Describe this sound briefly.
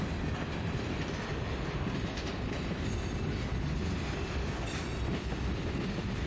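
Tank cars of a Norfolk Southern freight train rolling past close by, their wheels rumbling steadily and clicking over rail joints.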